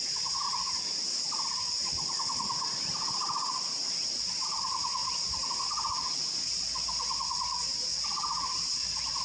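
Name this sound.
barbet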